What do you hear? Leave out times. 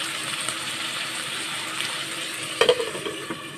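Potato and vegetable pieces with green chillies sizzling in hot oil in a kadai, with a few sharp knocks.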